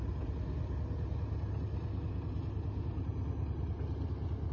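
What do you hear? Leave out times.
Diesel freight locomotive running close by: a loud, steady low rumble.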